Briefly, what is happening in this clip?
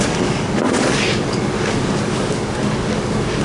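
A few light knocks and taps of cardboard jigsaw pieces against the puzzle board and wooden floor.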